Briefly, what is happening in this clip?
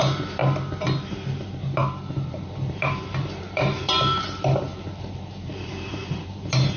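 Wooden spatula stirring melting butter in a stainless-steel saucepan, knocking and scraping against the pan's bottom and sides in irregular taps, a few with a short metallic ring.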